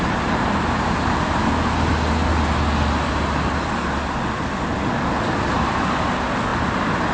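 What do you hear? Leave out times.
City street traffic noise: a steady road hum that swells several times as cars pass.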